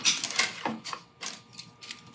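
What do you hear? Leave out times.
Scraping, rubbing and light taps from foamcore pieces and hand tools being handled at a workbench.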